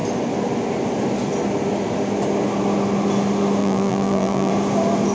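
Heavy roll-turning lathe running with a large grooved steel mill roll in it: a steady machine hum with a constant low tone.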